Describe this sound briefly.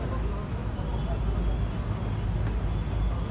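Busy eatery ambience: a steady low rumble of traffic and indistinct background chatter.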